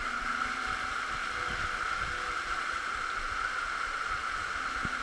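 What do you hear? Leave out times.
Underground stream rushing and splashing over rocks through a cave passage, with low rumbling and knocks of handling on the microphone.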